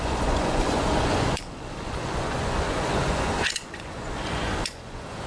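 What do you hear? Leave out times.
Cordless drill driving screws through an aluminium solar-panel mounting bracket into the camper roof: three runs of the motor.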